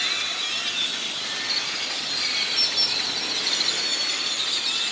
Parque España, San José, Costa Rica - Birds at dusk
A large tree full of birds. Not sure what species. Zoom H2 with highpass filter post processing.